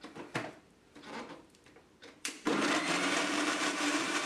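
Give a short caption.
Clatter and knocks of a plastic mixer jar and its lid being handled and fitted.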